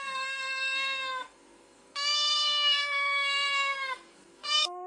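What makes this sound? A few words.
cat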